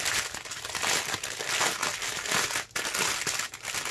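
Clear plastic bags of rhinestone diamond-painting drills crinkling as hands handle and flip through a strip of them: an uneven, crackly rustle with many small irregular clicks.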